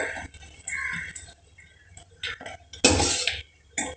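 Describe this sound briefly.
Steel slotted spoon scraping and clinking against a steel frying pan and plate in several short, irregular bursts as fried egg pieces are lifted out of the oil.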